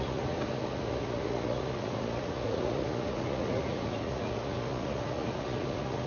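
A steady low hum under an even hiss of background noise, with no distinct events.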